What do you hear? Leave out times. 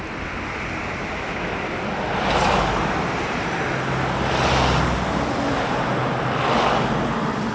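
Road traffic: motor vehicles passing.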